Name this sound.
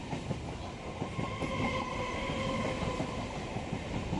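train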